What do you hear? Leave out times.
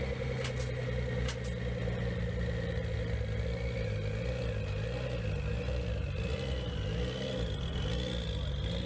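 2016 Ford GT's twin-turbo V6 running steadily at idle, its pitch wavering slightly.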